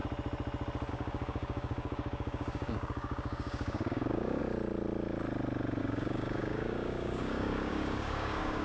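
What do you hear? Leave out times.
Adventure motorcycle engine running steadily while riding a dirt track, with the tyres crunching over dirt and gravel.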